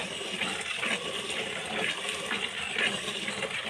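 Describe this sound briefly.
Milk squirting into a plastic bucket as a cow is milked by hand: a steady run of quick spurts hissing into the milk.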